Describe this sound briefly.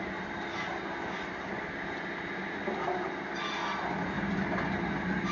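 Tractor-powered AMR Solomat Auto automatic firewood circular saw running steadily, with irregular knocks and clatter as logs are fed, cut and dropped onto its conveyor.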